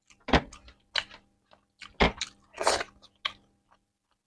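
Close-up eating sounds of a mouthful of rice and egg curry taken by hand: a few short wet smacks and chews, with a longer breathy hiss about three seconds in.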